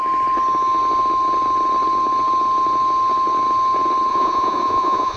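NOAA Weather Radio warning alarm tone, a steady 1050 Hz beep, from a RadioShack weather radio's speaker. It is held for about five seconds over a faint static hiss and cuts off sharply near the end. The tone signals that a warning broadcast is about to follow.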